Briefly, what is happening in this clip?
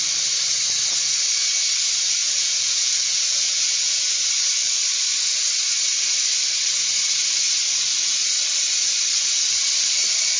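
Lego Technic Aerocar model's electric motors and rotors running steadily after being switched on.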